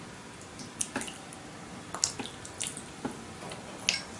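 Hands rubbing sauce into a raw chicken breast on a plastic cutting board: a scattering of short, faint wet squelches and clicks.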